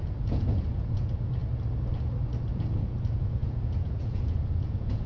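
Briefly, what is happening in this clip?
Onboard running sound of an Isumi 200 series diesel railbus.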